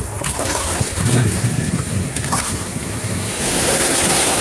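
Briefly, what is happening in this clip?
Wind buffeting the microphone over small sea waves washing in the shallows, rising and falling in slow surges, with a few short splashes in the water.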